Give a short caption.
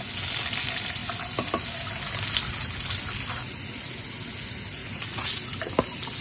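Food sizzling in a frying pan, with scattered clicks and scrapes of cooking utensils.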